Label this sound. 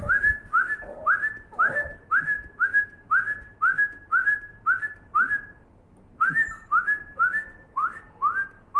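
whistling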